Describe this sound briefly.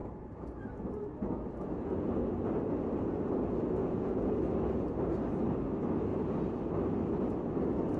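Tobu limited express Ryomo train heard from inside the carriage, running over a steel truss bridge.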